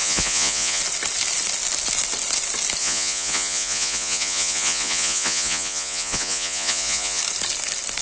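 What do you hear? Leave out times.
Chopped onion and garlic sizzling in hot oil in a stainless steel pan, with a few sharp clicks and scrapes as a wooden spatula stirs them.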